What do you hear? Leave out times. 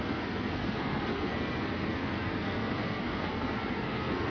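Shaker screen, a screening machine that gyrates in one horizontal plane, running steadily on a test run: constant loud mechanical noise with a faint steady high tone.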